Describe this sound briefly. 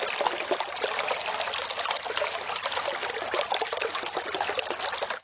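Running, trickling water in several spliced recordings that change abruptly a few times.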